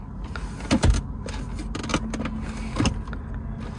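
Plastic centre-console armrest lid of a Mercedes W203 C-Class being worked by hand: one sharp double click about a second in as it latches, then a few lighter clicks and knocks as it is handled.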